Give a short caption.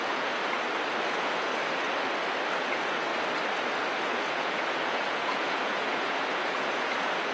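Steady hiss of the open sea's wash and wind on the microphone, even and unchanging, with no distinct events.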